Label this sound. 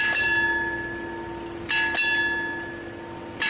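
level crossing bell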